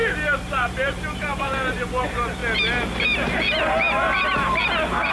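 A flock of birds calling at once: many short, overlapping rising-and-falling calls that grow louder and denser about halfway through, over a steady low hum.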